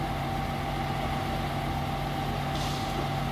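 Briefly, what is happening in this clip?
Caterpillar 3126B inline-six diesel of a crane truck running steadily while the crane is worked from its control station.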